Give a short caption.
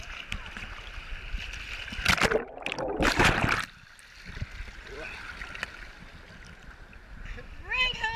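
Wave-pool water sloshing and splashing against a camera held at the surface, heard muffled through a waterproof case.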